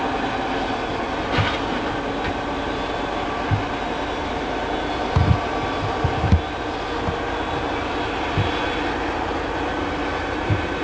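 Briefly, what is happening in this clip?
Passenger cars of a C&NW business train rolling past at night: a steady rolling rumble from wheels on the rails.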